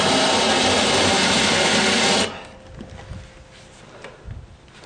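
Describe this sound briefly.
Ryobi cordless drill spinning a rasp bit, grinding out the edge of the deadbolt strike opening in a security screen door frame to clear the bolt. It runs in long stretches with three brief stops.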